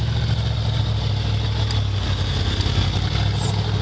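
Engine of a tube-frame rock crawler buggy running steadily under load as it crawls up a rock mound, a low, even engine note.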